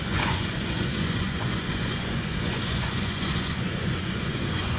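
Fingers swirling dry rice flour and semolina across a steel plate, a soft scraping with a couple of faint strokes, over a steady hiss.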